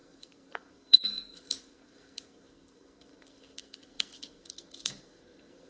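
Capuchin monkey eating raw broccoli: scattered short crunches and snaps as it bites and tears the florets and stalks, with one sharp, loud click about a second in. A steady low hum runs underneath.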